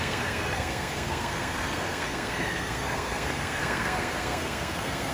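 Steady rush of water from a FlowRider surf simulator, its thin sheet of water pumped up the ride's slope, with faint voices behind it.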